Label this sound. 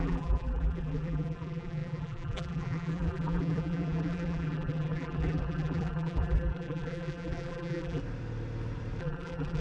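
vehicle engine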